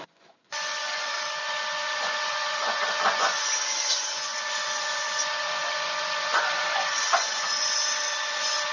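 A machine running steadily: a constant hum of several fixed tones over a hiss, with a few faint clicks. It starts abruptly about half a second in and cuts off just before the end.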